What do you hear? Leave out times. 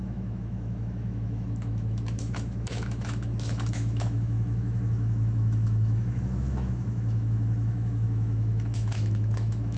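Ford Excursion's engine idling steadily as the SUV creeps slowly forward.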